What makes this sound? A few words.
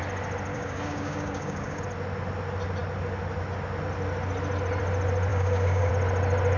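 outdoor ambience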